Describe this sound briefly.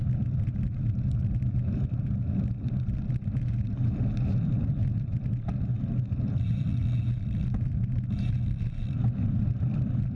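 Steady low rumble of a mountain bike rolling fast over a gravel forest road, picked up by a handlebar-mounted action camera: wind on the microphone mixed with tyre and frame vibration, with occasional clicks and rattles from the gravel and the bike.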